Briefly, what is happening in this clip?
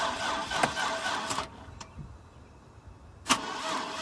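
Starter cranking the GMC Sierra's V8 with laundry detergent in its crankcase in place of oil, the engine turning over in a steady even rhythm without catching.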